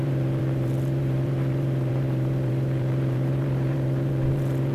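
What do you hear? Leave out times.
Beechcraft Bonanza F33's six-cylinder piston engine and propeller running steadily at climb power, a constant low drone.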